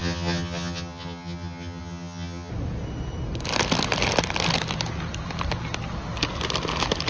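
Plastic bag of Riesen chocolate caramels crinkling as it is pulled off a supermarket shelf and handled, loudest about three and a half seconds in and again near the end, over a steady low store hum.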